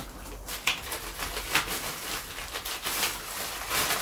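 Rustling and scraping of a nylon tripod carry case being handled and opened, with the tripod drawn out of it; irregular scrapes and crinkles, louder near the end.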